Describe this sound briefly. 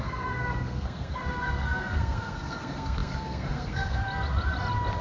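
Wind rumbling on the microphone, under several faint, sustained high tones that drift slowly down in pitch, with small warbles.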